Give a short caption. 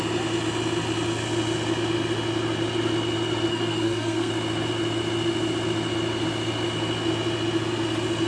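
JCB 3DX backhoe loader's diesel engine running steadily as the backhoe arm digs and swings, with a thin steady high whine over it.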